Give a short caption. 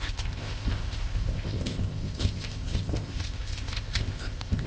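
Wind rumbling on the microphone in a small open boat at sea, with frequent irregular clicks, knocks and splashes as a weed-covered rope of lobster pots is hauled up over the side through a pot hauler.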